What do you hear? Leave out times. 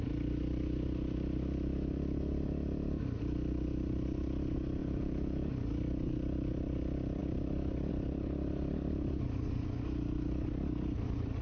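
Dirt bike engine running hard, its pitch climbing and dropping back again and again as the throttle opens and closes and the gears change.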